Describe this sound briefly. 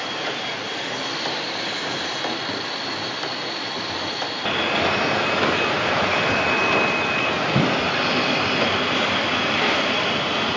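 Drinking-water bottling line running: conveyors and filling and capping machinery give a steady clattering noise with a thin high whine.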